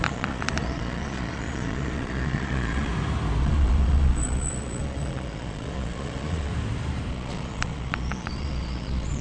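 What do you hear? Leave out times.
Steady low background rumble.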